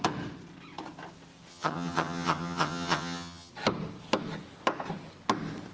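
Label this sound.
hammer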